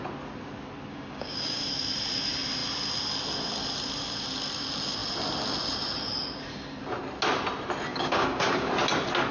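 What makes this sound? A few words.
laser welder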